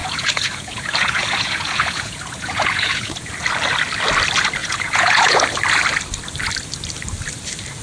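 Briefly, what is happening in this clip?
Water splashing, trickling and dripping as a cast net is hauled in and lifted out of shallow river water.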